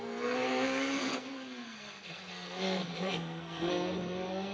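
A race car's engine revving hard: its pitch climbs, drops off sharply about one and a half seconds in and sinks as the driver lifts for a corner, then climbs again near the end as it accelerates away.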